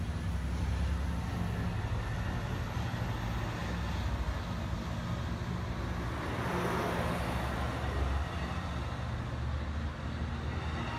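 Diesel passenger train at close range: a steady low engine rumble with a brief swell of rushing noise about seven seconds in.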